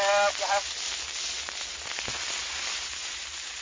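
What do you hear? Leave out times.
Hissy, crackling old recording.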